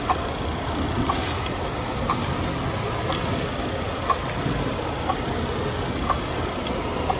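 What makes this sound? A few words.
soldering iron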